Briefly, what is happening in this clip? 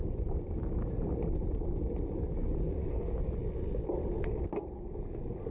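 Cyclocross bike ridden fast over a bumpy grass course, picked up by an action camera riding along: a loud, steady rumble of tyres and wind, with scattered knocks and rattles from bumps.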